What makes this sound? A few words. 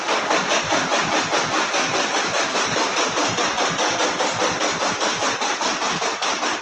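chaff cutter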